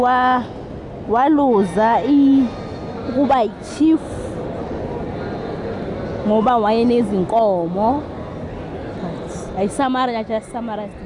clipping from the original recordings for what became the radio piece LONG WALK abridged